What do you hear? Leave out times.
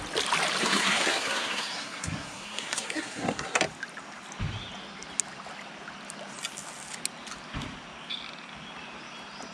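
Water rushing and splashing along the hull of a Jackson Cuda 14 kayak as it runs through a shallow riffle.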